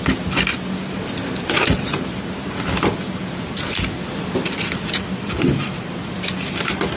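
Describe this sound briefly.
Scattered clicks and light rattles of plastic inkjet-printer parts being handled and turned over, coming in irregular clusters.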